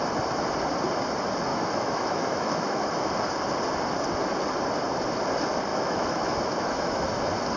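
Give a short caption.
Fast, shallow river rushing steadily over a cobble and gravel bed through riffles.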